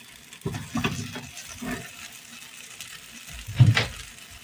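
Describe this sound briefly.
Pancakes sizzling quietly in a non-stick multi-cup pancake pan over a gas burner.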